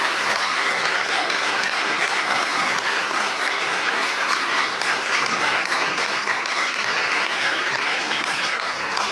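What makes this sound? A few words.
audience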